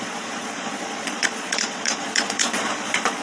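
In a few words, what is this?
sheet metal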